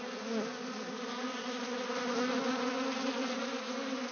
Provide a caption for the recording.
A swarm of wasps recorded in my backyard with a Sony PCM D100.
Insect, Fly, Swarm, Wasp, Bee, Buzz